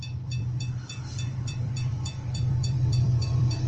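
Diesel engine of an approaching EMD GT-22CW freight locomotive, growing louder as it nears. A level-crossing warning bell rings over it, about four strokes a second.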